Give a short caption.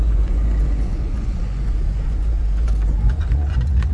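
Tofaş Şahin car engine and exhaust revving under hard driving.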